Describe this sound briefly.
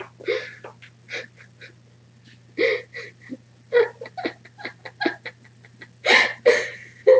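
A person's soft breathing, short breathy gasps and quiet chuckles in scattered bursts.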